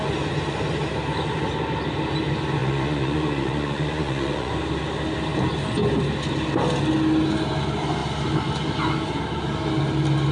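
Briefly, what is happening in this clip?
Kobelco SK200 hydraulic excavator's diesel engine running steadily under work, with a few short knocks.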